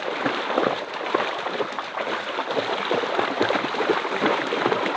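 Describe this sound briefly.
Water splashing as a man and several Rottweilers wade through a shallow, rocky creek, over the rush of the flowing stream.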